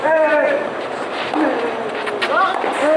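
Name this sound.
tennis rally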